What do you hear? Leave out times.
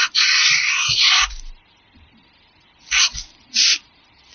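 Pencil scratching on notebook paper as characters are written.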